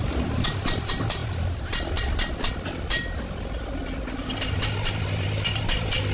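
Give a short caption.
Hammer driving a steel chisel or punch against a bus drum-brake shoe to take off the worn lining.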